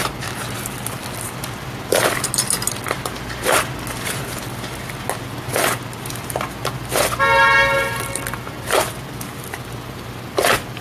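Hands squeezing and kneading soft white slime: short wet squishes and crackling pops of trapped air every second or two, with one longer squeaky sound about two-thirds of the way through.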